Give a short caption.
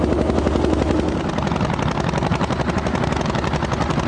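Orsi Argo hot-bulb tractor's single-cylinder two-stroke engine pulling a plough under load, firing in a loud, fast, steady run of hard beats.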